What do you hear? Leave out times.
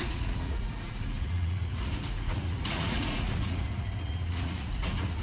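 Automated side-loader garbage truck's diesel engine running at low speed as the truck creeps along, with a steady low rumble and a few sharp knocks and short noise bursts from the truck's body and equipment.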